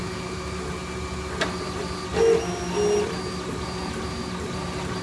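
CTC 3D printer running a print: its stepper motors sing in short notes that change pitch as the print head moves, over a steady hum. There is a sharp click about one and a half seconds in, and two louder motor notes a little after.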